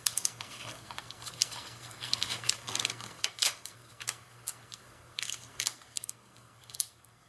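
Copper foil tape crinkling and clicking as it is pressed and smoothed into a plastic case by fingers and its paper backing is peeled away: a run of irregular small clicks and crackles, thinning out toward the end, over a steady low hum.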